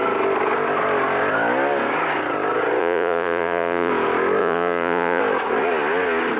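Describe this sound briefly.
Enduro dirt bike engine revving up and down over and over.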